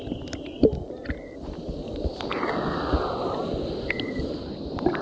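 Sea water sloshing and gurgling around a camera held at the waterline, muffled as the microphone dips in and out, with many small knocks and clicks of water against the housing. The wash swells louder about two and a half seconds in.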